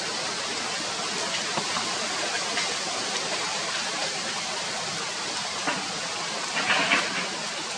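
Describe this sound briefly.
Steady outdoor background hiss with faint, scattered high ticks.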